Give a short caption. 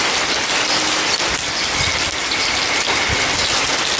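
Steady rain falling and dripping onto garden plants, a dense even hiss speckled with individual drop ticks.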